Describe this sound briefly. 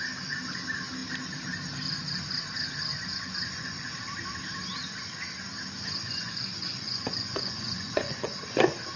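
Multi-tool pliers' wire cutters snapping through 2.4 mm nails inside a clear plastic box.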